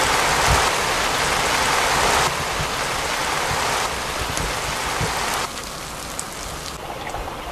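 Water spraying from the shower head of a hand-pumped portable camping shower and falling inside a fabric privacy shower tent: a steady hiss of spray. It drops in sudden steps and is faint for the last couple of seconds.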